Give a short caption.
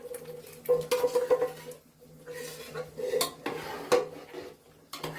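A spoon stirring in a cooking pot of mutton paya, scraping and clanking against the metal in irregular strokes as freshly added masala is mixed into the trotters and their broth. A faint steady hum runs underneath.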